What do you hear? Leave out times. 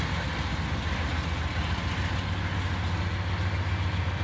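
Diesel locomotive of a CSX rail train running with a steady low hum as the train moves along the track.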